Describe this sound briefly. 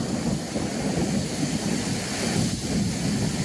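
Muddy flash floodwater rushing over its banks in a thunderstorm, with rain and a low rumble.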